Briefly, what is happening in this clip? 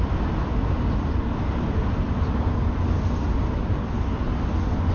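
Inside a coach travelling at motorway speed: a steady low engine and road rumble.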